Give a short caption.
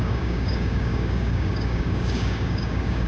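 Steady low outdoor rumble of background noise.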